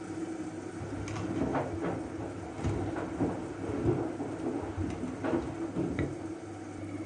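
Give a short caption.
Siemens front-loading washing machine on a gentle wool wash: the drum turns, water sloshes and the laundry drops with soft thuds.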